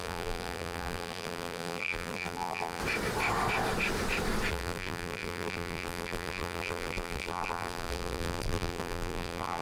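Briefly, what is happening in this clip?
Honeybee colony buzzing over an open brood box, a steady hum.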